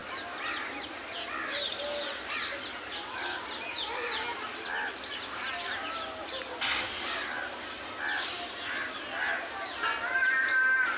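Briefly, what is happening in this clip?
Wild birds calling outdoors: many short, high chirps and whistles keep going throughout.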